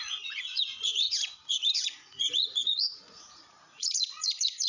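Oriental magpie-robin singing: a varied run of whistles mixed with harsh, raspy notes, then after a short pause about three seconds in, a fast string of repeated sharp notes.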